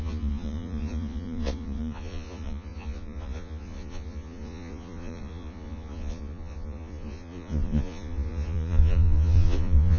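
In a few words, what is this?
car interior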